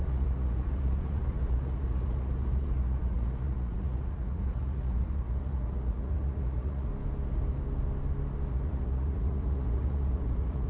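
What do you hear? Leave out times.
Mercedes-Benz W124 200 E heard from inside the cabin at about 150–160 km/h: its M102 2.0-litre four-cylinder engine drones steadily under load, over constant wind and tyre noise.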